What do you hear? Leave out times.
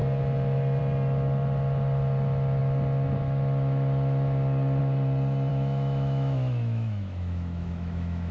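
Honda GX50 air-cooled four-stroke outboard running under way.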